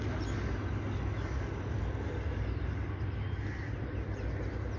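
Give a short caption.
Birds chirping and calling many times over a steady low rumble.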